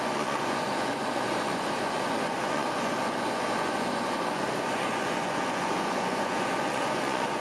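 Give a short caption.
Ultralight aircraft's engine and propeller running steadily in cruising flight, heard from inside the cockpit: an unchanging drone with several held tones.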